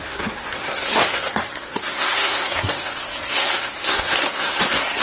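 Leaves and branches rustling and swishing as someone pushes through dense undergrowth, in irregular bursts with scattered sharp twig clicks.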